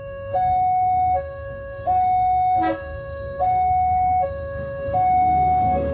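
Railway level-crossing warning alarm sounding a steady two-tone high-low signal, the tones alternating about every three-quarters of a second, warning of an oncoming train. Over the last couple of seconds the rumble of the approaching train rises beneath it.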